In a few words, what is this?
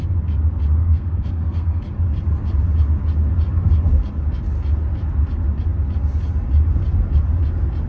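dog panting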